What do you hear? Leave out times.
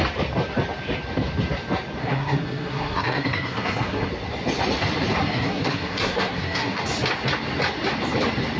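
Steady running noise of a moving MEMU electric passenger train heard through an open window, with the clickety-clack of wheels over rail joints.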